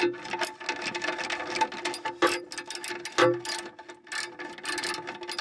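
Ratchet clicking in irregular runs as a red-handled driver with a socket turns a rusty, stubborn nut off a wiring terminal stud.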